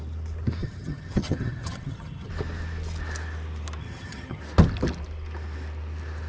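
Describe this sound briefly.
Boat's outboard motor idling with a steady low hum, broken by several sharp knocks.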